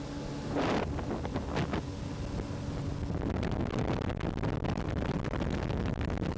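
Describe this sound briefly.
Jet ski engine running under way, mixed with heavy wind rush on the microphone and water noise.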